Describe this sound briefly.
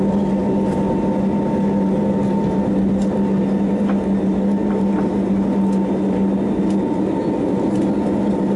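An Airbus A321neo's Pratt & Whitney PW1100G geared turbofans running at takeoff thrust during the takeoff roll, heard inside the cabin beside the engine: a loud, steady sound with two constant humming tones.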